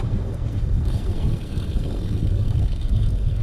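Wind rushing over the microphone of a camera on a moving bicycle, mixed with the tyres rolling on the path: a steady low rumble with a few faint clicks.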